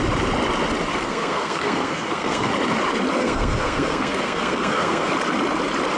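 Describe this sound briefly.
Salmon river rushing steadily over rocks, with wind buffeting the microphone in brief low rumbles a couple of times.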